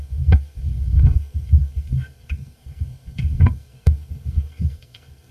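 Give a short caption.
Cat eating canned food off a clear plastic box over the camera.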